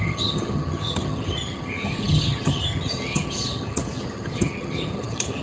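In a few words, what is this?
bird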